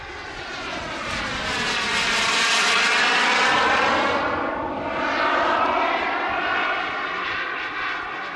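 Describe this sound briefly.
Turbine engine of a Boomerang RC jet making a pass overhead.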